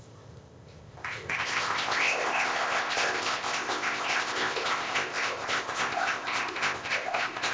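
Audience applauding, breaking out suddenly about half a second in and continuing strongly with dense clapping, with a few voices calling out over it.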